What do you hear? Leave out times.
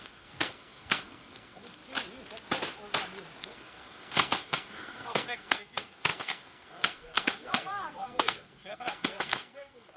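Bundles of harvested rice stalks being beaten by hand against a wooden threshing table by several people at once: a continuous run of sharp, irregular thwacks as the grain is knocked off the stalks.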